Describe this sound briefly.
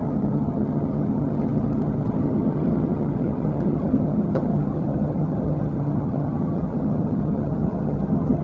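Interior running noise of a Queensland Rail NGR electric multiple unit: a steady rumble and hum from the wheels and traction equipment, with a few light clicks.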